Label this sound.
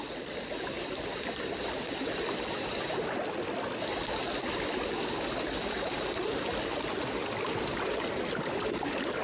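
river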